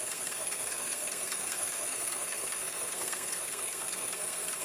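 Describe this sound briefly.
HIGHTEX 7273 CNC automatic industrial pattern sewing machine running steadily, its needle stitching a pattern into a heavy webbing strap for a sling. A fast, even clatter of needle strokes with a steady high whine above it.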